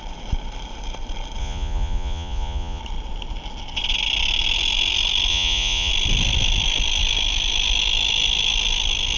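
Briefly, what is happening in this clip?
Regner Vincent live-steam model locomotive running under steam.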